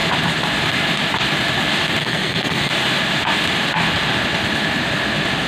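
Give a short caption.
Chopped onion and garlic sizzling in olive oil in a nonstick wok, stirred with a wooden spatula that scrapes and taps against the pan in scattered sharp knocks.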